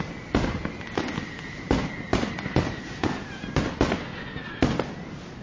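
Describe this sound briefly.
Fireworks display.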